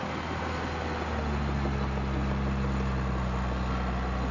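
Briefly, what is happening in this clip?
Diesel engine of heavy earthmoving machinery running with a low, steady hum, its pitch shifting up and down a few times as the revs change.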